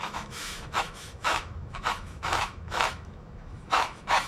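Pencil scratching on the painting surface in a run of short, quick strokes, about two to three a second with a brief pause a little past three seconds in, as an evergreen tree is sketched in.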